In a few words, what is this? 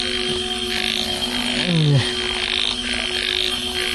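frogs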